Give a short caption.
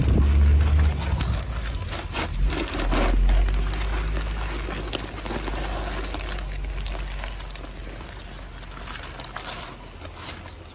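A cloth sack of crushed tomatoes being squeezed and kneaded by hand over a metal bowl to strain the pulp for tomato paste: the wet cloth rustling and crumpling, with scattered soft squishes and clicks.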